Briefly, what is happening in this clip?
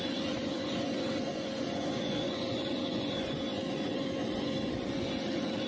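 Vacuum cleaner running steadily with a constant high whine as its nozzle is worked over carpeted car floor mats.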